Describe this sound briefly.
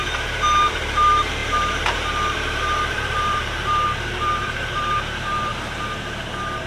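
Propane-powered Hyster Fortis 50 forklift running and being driven.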